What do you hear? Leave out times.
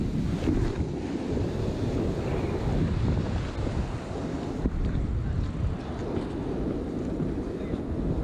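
Ocean surf breaking and washing up the beach, with wind buffeting the microphone.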